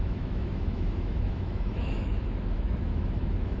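Steady background noise with a low rumble and an even hiss, unbroken through the pause in speech.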